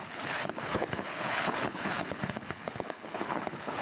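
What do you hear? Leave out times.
Aerial fireworks display: a continuous barrage of shell bursts, many sharp bangs in quick succession over a dense hiss.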